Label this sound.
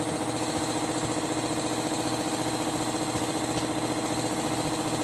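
engine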